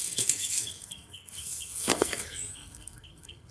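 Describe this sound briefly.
Crinkling and rustling.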